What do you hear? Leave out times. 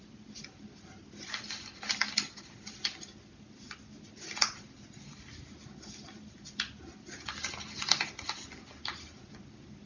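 Origami paper being folded and creased by hand: faint, irregular crackles and rustles in short clusters, with brief pauses between folds.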